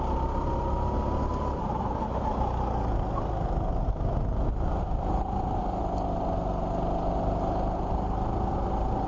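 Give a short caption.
Rental go-kart engine running under throttle, heard close up from the driver's seat.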